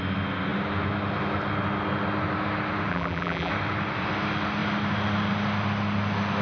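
Cessna 208 Caravan's PT6A turboprop engine running at taxi power: a steady propeller drone with a thin high turbine whine above it as the plane taxis past.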